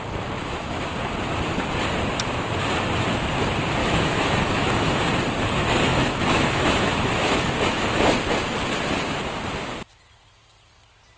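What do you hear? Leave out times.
Loud, steady wind buffeting the microphone of a camera moving fast along a brick-paved path.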